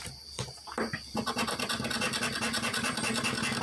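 A scratch-off lottery ticket's coating being scratched away with a round token: a few light taps, then from about one and a half seconds in, rapid back-and-forth scraping strokes, about ten a second.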